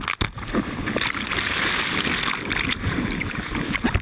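Loud rushing and splashing of a river's standing wave, whitewater breaking over a board-mounted action camera. The sound drops out briefly a few times about half a second in.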